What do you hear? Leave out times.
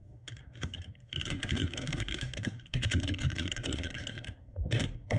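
Typing on a compact mechanical keyboard, in changing styles: ordinary runs of keystrokes.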